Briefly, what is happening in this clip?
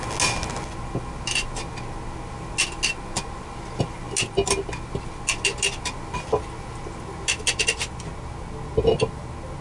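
A utensil clinking and scraping against a glass jar and a stoneware crock as sauerkraut is spooned into the jar, in irregular sharp clicks and clinks. Mixed in is the clicking of the camera's autofocus, which the uploader blames for the weird clicking heard through the video.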